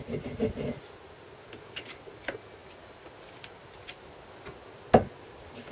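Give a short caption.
Ball peen hammer tapping gasket paper against the edge of a two-stroke engine's cylinder flange to cut out a new paper gasket. It comes as spells of quick light taps, with a few sharper single blows in between.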